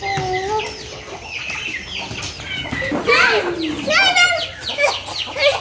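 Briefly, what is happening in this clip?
Domestic hens clucking and calling in short, irregular bursts.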